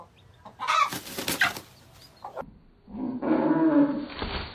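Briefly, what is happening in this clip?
Broody hen clucking and squawking in alarm at a snake striking at her on the nest.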